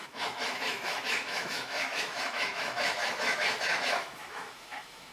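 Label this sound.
metal filing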